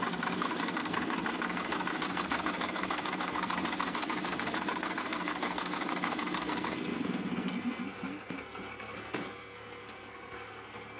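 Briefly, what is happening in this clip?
A semi truck's diesel engine being cranked by its starter.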